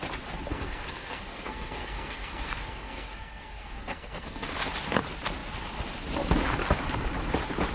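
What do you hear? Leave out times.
Mountain bike tyres rolling over dry fallen leaves and dirt, with wind buffeting the microphone as the bikes move.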